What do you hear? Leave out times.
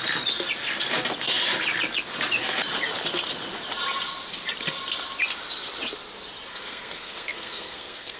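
Hands kneading and squeezing moist bulgur köfte dough in a large aluminium basin, making irregular wet squelching and crumbly rustling.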